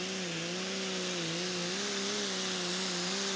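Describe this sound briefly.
Turbocharged diesel engine of an AGCO Allis Light Limited Super Stock pulling tractor running flat out under load as it drags the pulling sled. The engine note wavers up and down.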